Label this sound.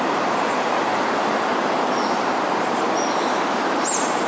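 outdoor ambience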